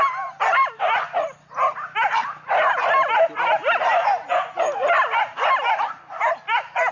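A pack of hunting dogs yelping and baying without pause, many high calls overlapping, as they chase a wild boar through the brush.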